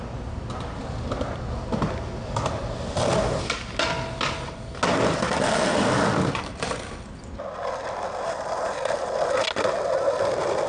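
Skateboard wheels rolling over concrete and rough asphalt, with several sharp clacks of the board popping and landing between about two and a half and four and a half seconds in. A louder, gritty stretch of rolling comes around six seconds, then a steadier roll with a couple of knocks near the end.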